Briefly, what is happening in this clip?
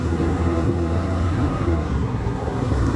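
Caterpillar 990 wheel loader's diesel engine running hard while it lifts and dumps its bucket, with a whine that rises and falls slowly in pitch.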